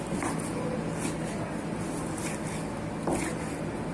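A long knife cutting through raw pork onto a plastic cutting board: a few knocks of the blade on the board, the sharpest about half a second in and another just after three seconds, over a steady low hum.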